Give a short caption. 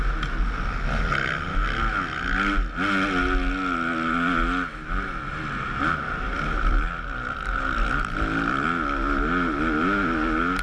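Motocross bike engine heard from a camera mounted on the bike, its revs rising and falling again and again as the rider races around the dirt track. Sharp knocks cut in now and then.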